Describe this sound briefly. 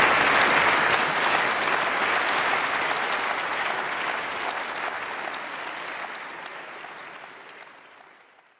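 Audience applauding.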